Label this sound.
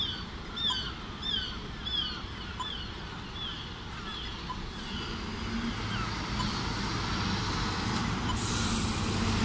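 bus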